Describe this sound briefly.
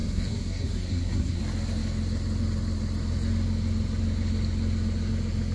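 An engine idling, a steady low hum with no change in speed.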